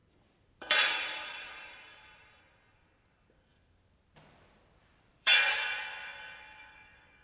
TFR, Rijeka, big-crane
Big crane (5000Kp, 20m of height)in operation.Natural reverb of big space width: 20m; Height:15m; Long: 150m;
recording setup: M/S, (Sony stereo condenser via Sony MD @ 44100KHz 16Bit